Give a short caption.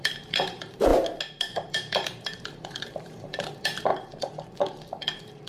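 A metal mixer beater is worked by hand through a creamed margarine and egg-yolk dough in a glass bowl, clinking and scraping against the glass.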